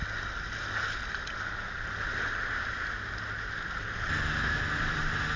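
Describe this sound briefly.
Speedboat running at speed, a steady engine drone under the rush of water and spray along the hull.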